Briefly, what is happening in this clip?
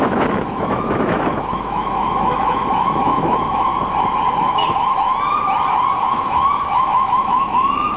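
Emergency-vehicle sirens in heavy city traffic, several overlapping.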